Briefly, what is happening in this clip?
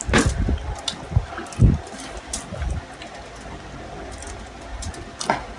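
Eating and table-handling noises close to the microphone.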